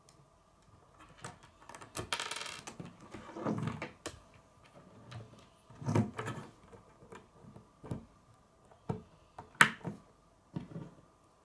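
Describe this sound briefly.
K'nex plastic rods and connectors clicking and rattling against each other and a wooden tabletop as they are handled and snapped together, in scattered irregular clicks and short rustles.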